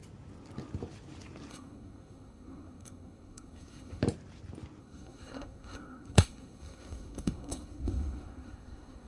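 Scattered small clicks and taps of watchmaking tools and small metal parts being handled on a bench. The sharpest click comes about six seconds in.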